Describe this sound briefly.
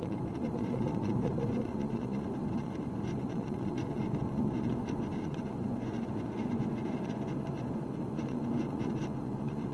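A diesel car running steadily, a constant engine hum mixed with even road and driving noise.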